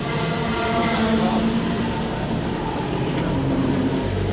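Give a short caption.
A motor vehicle engine running, its pitch rising and falling several times, with muffled voices at times.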